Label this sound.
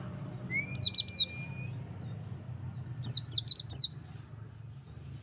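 white-eye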